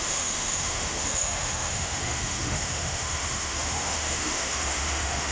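Steady rushing noise of rain and floodwater on a flooded city street, with a low rumble underneath.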